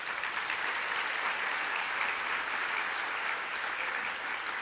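Audience applauding, starting abruptly and holding steady.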